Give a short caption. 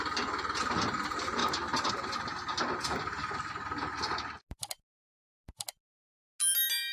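Eicher 333 tractor's diesel engine running with a clattering knock while hauling a loaded tipping trolley.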